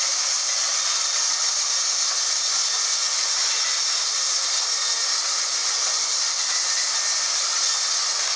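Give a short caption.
Large sawmill band saw ripping lengthwise through a log, a loud, steady hiss of the blade cutting through the wood.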